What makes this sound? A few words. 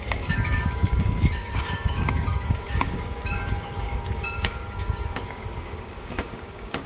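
wind chime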